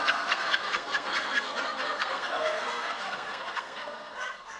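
Laughter in short pulses that grows fainter over the last two seconds and dies away.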